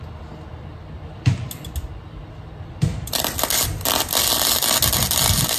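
Arc welding a metal tab onto a minibike frame: two short arc strikes about a second and a half and three seconds in, then a steady crackling arc from a little after three seconds on.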